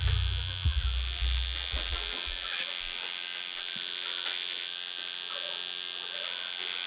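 Small brushed DC motors, two of them coupled shaft to shaft, running with a steady high whine like an electric shaver. A low buzz underneath drops away about two and a half seconds in, and the sound cuts off suddenly near the end.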